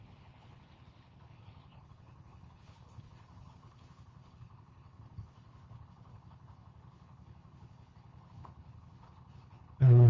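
A steady, quiet low hum with a few faint ticks or knocks partway through.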